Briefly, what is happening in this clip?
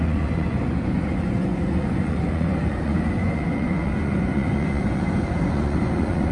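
Kubota DC-105X combine harvester's diesel engine running steadily while it cuts lodged rice.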